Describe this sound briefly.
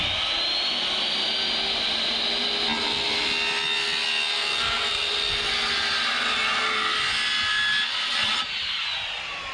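Corded circular saw fitted with an ordinary wood-ripping blade, cutting through a downspout.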